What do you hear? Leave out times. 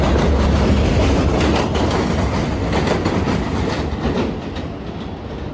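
New York City Subway R160A-1 train pulling out along elevated track and passing close by, a steady low rumble with wheels clattering over the rail joints.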